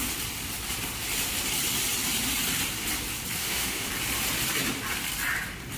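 Polypropylene bag rustling and crinkling as it is handled and filled with cooked wheat grain, with a sharper crackle about four and a half seconds in.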